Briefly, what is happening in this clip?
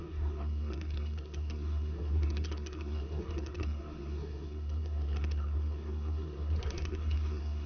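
Twin Yamaha F350 V8 four-stroke outboards running steadily with the boat under way: a dense low rumble with a steady hum over it, broken by scattered clicks and slaps.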